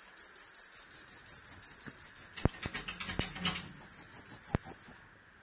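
Fledgling parrot finches begging while being hand-fed: a rapid, even run of very high chirps, about six or seven a second, that stops a little before the end. A few soft clicks sound in the middle.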